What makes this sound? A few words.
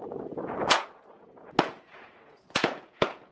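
pistol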